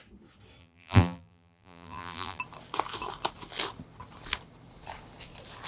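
A sharp click at the start and a dull thump about a second in, then plastic cling film crinkling and crackling as it is peeled back off a glass bowl.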